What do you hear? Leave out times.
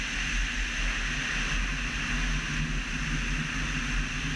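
Steady rush of air over an externally mounted camera on a gliding Evektor EV-97 Eurostar with its engine stopped and propeller still: a low rumble and a hiss, with no engine sound.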